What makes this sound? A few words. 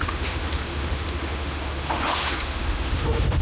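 wind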